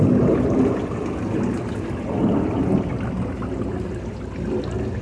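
Water trickling and splashing from running decorative garden fountains, growing fainter toward the end.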